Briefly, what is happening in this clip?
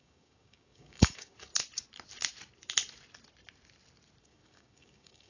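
Purple glitter slime squeezed out of its container and stretched by hand.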